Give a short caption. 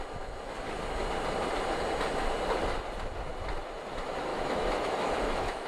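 R32 subway cars running on an elevated steel structure: wheels rumble and clatter over the rail joints.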